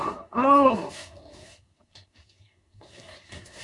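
A woman's short wordless vocal sounds, two arching voiced sighs or grunts, in the first second, then near quiet with faint movement noises toward the end.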